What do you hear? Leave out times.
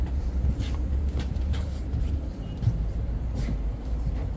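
Steady low rumble of city traffic, with scattered faint clicks and knocks at irregular moments.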